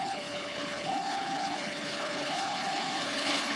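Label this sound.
train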